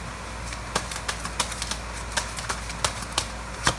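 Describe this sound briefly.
Tarot cards being handled off to the side as the next card is drawn.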